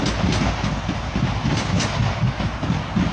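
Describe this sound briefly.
Train wheels clattering over rail joints and points in a steady rhythm as a train rolls past and away.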